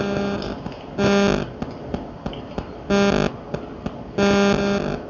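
A woman humming 'mmm' with her mouth closed while chewing a bite of food: about four short, flat-pitched hums at irregular intervals, with faint chewing clicks between them.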